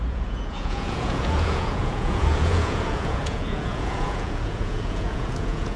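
City street ambience: traffic noise from vehicles, with faint voices of passers-by.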